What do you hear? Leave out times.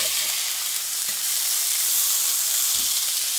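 Swordfish steaks sizzling steadily on a hot ridged grill pan, with a few short knocks and scrapes of a fork against the pan as the steaks are turned.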